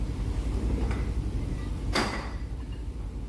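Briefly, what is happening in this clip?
Heavy steel tool pieces knocked and set down on a metal workbench: a few knocks, with two sharp metallic clanks.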